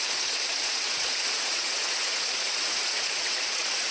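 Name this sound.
stream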